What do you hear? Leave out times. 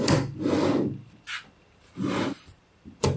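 Small magnetic balls clicking and snapping together as they are handled and built into a shape.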